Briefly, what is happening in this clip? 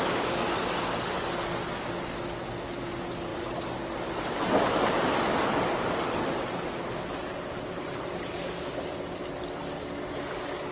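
Sea swell washing against concrete breakwater blocks.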